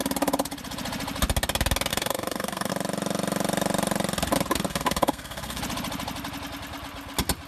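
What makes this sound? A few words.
tractor engine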